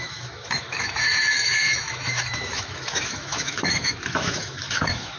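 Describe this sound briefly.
Fired clay bricks clinking and knocking against one another as they are handled and laid by hand as floor paving: irregular sharp clicks, some with a brief ring.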